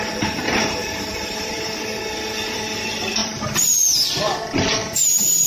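Concrete pan mixer running with a steady machine hum as its paddles churn damp concrete. Then, about three and a half seconds in, the terrazzo tile press machinery gives high-pitched metallic squeals, a short one and then a longer one near the end, each sliding slightly down in pitch.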